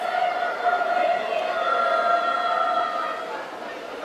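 A mixed group of young voices in unison, reading a piece together and holding one long, steady note from about a second in until shortly before the end.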